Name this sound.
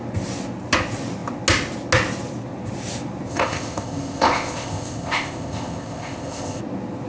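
rolling pin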